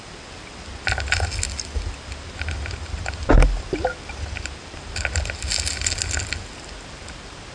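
Underwater sound of spawning sockeye salmon moving over a gravel streambed: two spells of stones clicking and scraping against each other, and one loud knock about three seconds in.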